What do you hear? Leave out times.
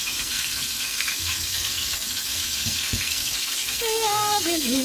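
Chicken frying in a large pot of hot oil: a steady sizzle with fine crackling.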